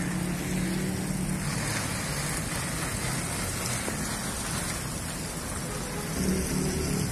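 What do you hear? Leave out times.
Water from a hose spraying onto tree foliage.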